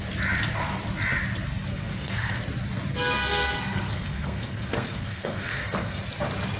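A goat bleats once, a little over two and a half seconds in, lasting under a second. Faint hoof clicks from goats walking on brick paving sound around it.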